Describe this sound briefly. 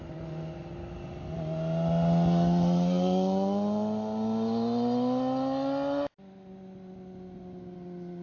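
Motorcycle engines accelerating through hairpin bends, one bike after another.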